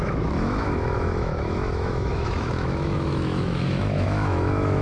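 Small 110cc pit bike engines revving on a dirt track, their pitch rising and falling as the throttle opens and closes, with more than one engine running at once.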